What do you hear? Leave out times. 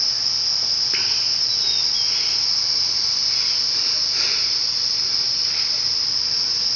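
Steady chorus of insects, a continuous high-pitched shrill trill with no break, and a few faint short chirps over it.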